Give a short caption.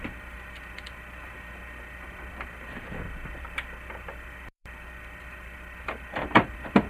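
Plastic dashboard trim of a Jeep Cherokee XJ being handled and pressed back into place.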